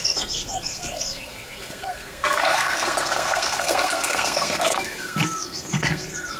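Small birds chirping throughout. About two and a half seconds in, a loud rushing, splashing noise starts and runs for about two and a half seconds, then stops; a knock comes near the end.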